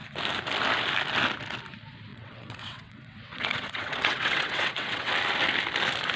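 Rustling, crinkling noise in two stretches of about two to three seconds each, with a quieter pause between them.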